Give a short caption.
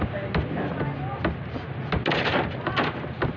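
Irregular knocks and taps of hands and dough on a metal worktable while ensaymada dough is shaped and rolled by hand, over a steady low hum.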